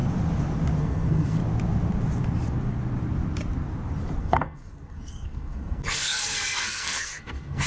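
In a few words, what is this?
circular saw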